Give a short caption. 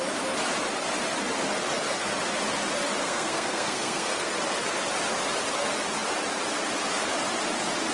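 Small waterfall cascading into a rock pool: a steady, unbroken rush of falling water.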